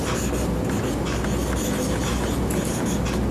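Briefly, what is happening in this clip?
Whiteboard marker writing on a whiteboard: a run of short, faint strokes as words are written.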